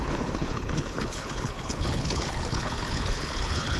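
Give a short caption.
Yamaha WR450F single-cylinder four-stroke dirt bike engine running on a trail, with wind buffeting the microphone and scattered knocks.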